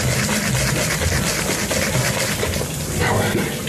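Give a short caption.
A person drinking from a bottle: sips, swallows and breaths.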